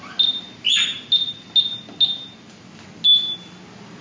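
A series of six short, high-pitched chirps: the first two slide up into a steady whistle, the next few come about twice a second, and a louder single chirp comes near the end.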